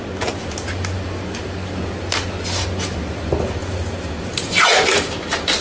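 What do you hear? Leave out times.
Blue painter's tape being handled and pressed onto a panel, with scattered small crackles and ticks.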